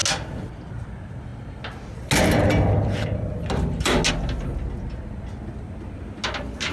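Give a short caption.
Steel toolbox compartment doors on a truck's service body being worked: small latch clicks.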